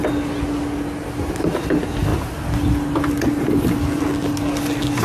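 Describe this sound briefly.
Scattered clicks and knocks as a Jeep Gladiator's hood is released, unlatched and lifted.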